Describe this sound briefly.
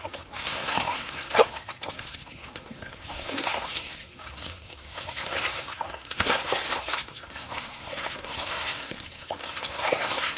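Shallow muddy pond water splashing and sloshing in irregular bursts as a person sweeps and gropes through it with hands and arms while hand fishing.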